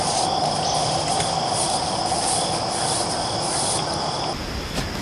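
Insects chirring in a steady, unbroken chorus, which drops away at a cut about four and a half seconds in.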